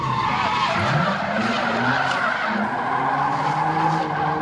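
Drift car sliding sideways under power, tyres screeching while the engine revs; the engine pitch climbs about a second in, then holds high.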